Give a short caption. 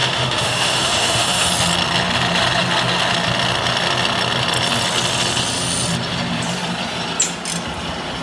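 Automatic saw-sharpening grinders running.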